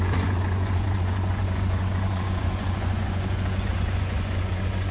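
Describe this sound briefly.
Mercedes-Benz Actros 1843 tractor unit's V6 diesel engine idling steadily.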